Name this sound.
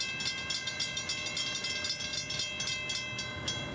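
freight train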